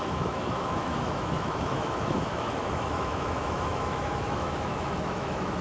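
Heritage diesel locomotive idling while standing at a platform: a steady engine rumble with a faint steady whine.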